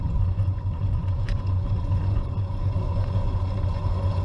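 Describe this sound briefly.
Steady low rumble of road and wind noise on a bicycle-mounted action camera climbing with a group of road cyclists.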